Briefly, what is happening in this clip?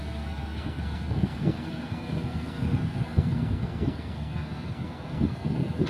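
Hydraulic excavator's diesel engine running under load, rising and falling unevenly as it works and swings a loaded bucket of soil toward a dump truck.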